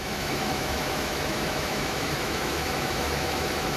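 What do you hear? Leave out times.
Steady, loud rush of the many cooling fans of running GPU mining rigs and their server-grade power supplies, with a faint steady hum through it.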